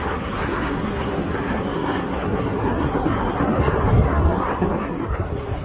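Engine noise from display jets passing over, a steady rushing noise, slightly louder about four seconds in, with wind buffeting the microphone.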